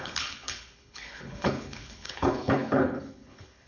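Card decks handled on a tabletop: several soft knocks and taps as a cigano deck and a tarot deck are picked up, tapped and set down.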